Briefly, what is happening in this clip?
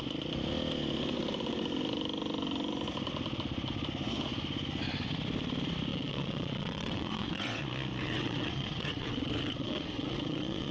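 Enduro motorcycle engine riding an off-road course, revs rising and falling over and over as the throttle is worked, with a steady high-pitched hiss alongside.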